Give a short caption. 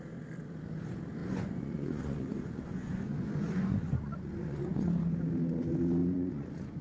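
Motor traffic passing close by on a road.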